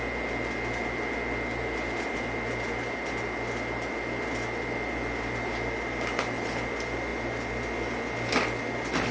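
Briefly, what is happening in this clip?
Sharp plastic clicks and knocks from a plastic ball-track cat toy as a cat paws at it.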